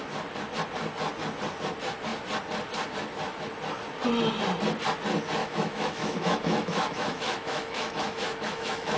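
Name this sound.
hand saw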